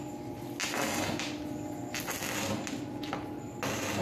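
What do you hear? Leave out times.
Stick (arc) welding on a steel door.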